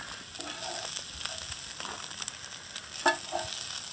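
Chicken liver fry sizzling in an iron pan while a spoon scrapes and scoops it out of the pan. A brief louder call cuts in a little after three seconds.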